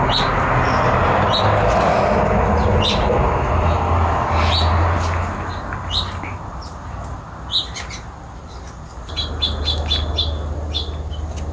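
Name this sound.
songbird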